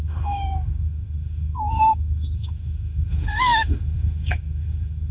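Young macaque giving short whimpering coo calls three times, each about half a second long, the last one wavering in pitch.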